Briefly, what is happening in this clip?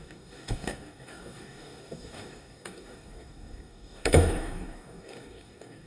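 A few sharp knocks over quiet room tone.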